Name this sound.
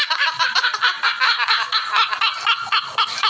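laughter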